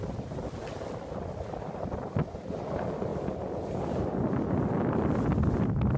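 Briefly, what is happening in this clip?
Water rushing and splashing along the hull of a sailing yacht moving fast through flat sea, with wind buffeting the microphone.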